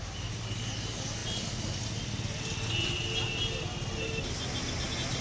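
Road traffic heard from a moving vehicle: a steady low engine hum and rumble, with a few faint high beeps in the background.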